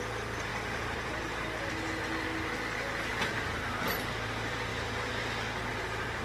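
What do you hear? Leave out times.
A small ride car running along its guide track: a steady low hum with mechanical rattle, broken by a few sharp clicks.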